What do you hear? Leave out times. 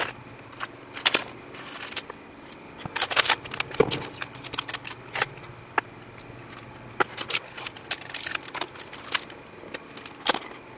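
Irregular crinkling, crackling and clicking of a plastic-film solder-paste stencil and a paper towel as they are handled, peeled and wiped on a countertop.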